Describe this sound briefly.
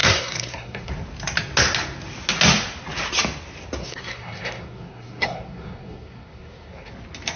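Irregular clicks, taps and knocks of hand tools and metal parts being handled during work on a car's rear shock absorbers.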